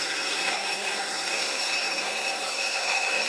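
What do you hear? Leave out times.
Vertical bandsaw running and cutting a wooden frame along a curve: a steady motor-and-blade whine with the hiss of the blade in the wood, its pitch shifting a few times as the cut loads the blade.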